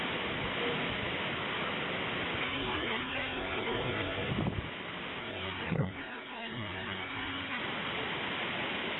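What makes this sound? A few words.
wind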